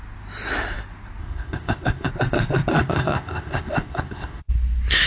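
A person laughing quietly in quick breathy pulses, about five a second, for roughly two and a half seconds, after a short breath about half a second in. Near the end the sound cuts off suddenly and a different background hum takes over.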